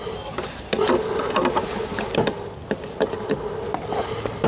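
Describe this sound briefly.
Sharp, irregular clicks and knocks of a hand working at the heater core pipes and plastic hose fittings in a car's engine bay.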